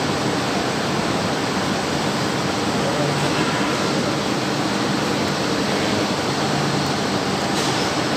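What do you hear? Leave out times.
Steady, fairly loud rushing noise with a faint low hum under it, and a few faint clicks.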